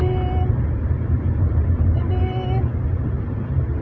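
Steady low rumble of engine and road noise inside a Toyota car's cabin as it drives slowly in traffic. Two short steady tones sound over it, one near the start and one about two seconds later.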